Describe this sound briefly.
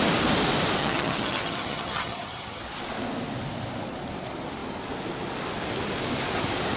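Heavy storm surf breaking on the shore.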